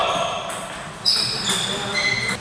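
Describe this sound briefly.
Table tennis rallies: a plastic table tennis ball clicking back and forth off bats and the table in a series of quick taps, with pauses between points and voices in the background.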